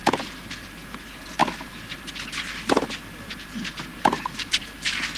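Tennis ball struck by rackets in a baseline rally on a clay court: five sharp hits about 1.3 seconds apart, with fainter ticks between them.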